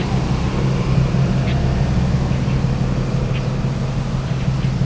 復興里, Magong City - Abandoned village
Abandoned village, Birds singing, Boats traveling, In the edge of the woods, Wind, Traffic Sound
Zoom H6 +Rode NT4
Penghu County, Taiwan, October 2014